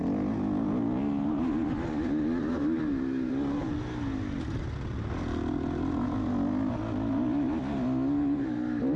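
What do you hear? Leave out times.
KTM 350 SX-F single-cylinder four-stroke motocross engine under riding load, its revs repeatedly climbing and dropping as the rider works the throttle and gears.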